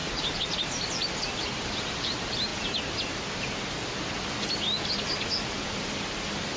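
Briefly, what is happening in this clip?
Forest ambience.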